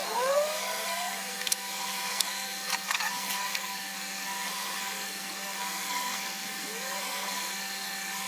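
A steady machine whir with a constant low hum, and a few light clicks about two to three seconds in.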